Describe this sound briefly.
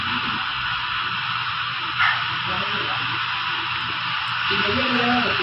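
Steady hiss with faint, muffled voices and sounds underneath, like several recordings playing over one another at once. A few brief louder blips stand out.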